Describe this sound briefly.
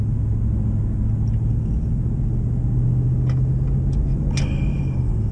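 Steady low drone of a pickup truck's engine and road noise heard inside the cab while driving.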